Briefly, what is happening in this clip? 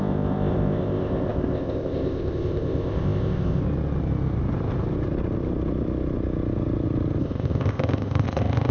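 KTM RC 200's single-cylinder engine running under way.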